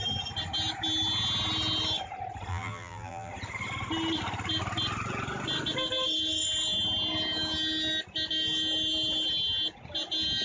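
Vehicle horns honking in heavy city traffic, long held blasts that overlap, with a couple of short breaks near the end, over the low running of auto-rickshaw engines.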